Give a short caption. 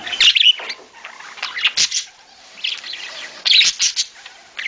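Budgerigars chirping and warbling in busy bursts, with a few sharp clicks now and then.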